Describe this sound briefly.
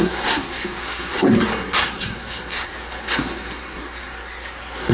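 Knocks and thumps of a heavy metal-cased EG4 6000XP inverter being lifted and bumped against a wall while it is hung.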